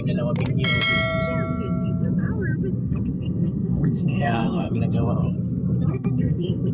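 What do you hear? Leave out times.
Steady rumble of road and engine noise inside a moving car's cabin.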